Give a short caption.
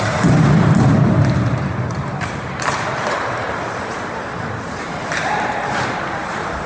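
Ice hockey game on a rink.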